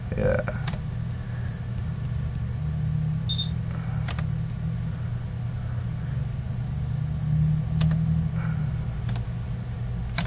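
A few sharp computer mouse clicks, about five spread over the stretch, over a steady low hum. There is a short high beep about three and a half seconds in.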